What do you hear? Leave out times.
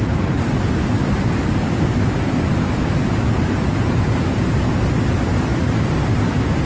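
Small waterfall pouring over rocks into a pool: a steady rush of falling water.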